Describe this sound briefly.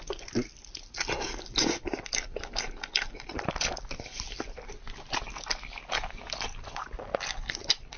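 Close-miked eating: chewing and biting into braised pig intestine, heard as a dense, continuous run of small clicks and smacks.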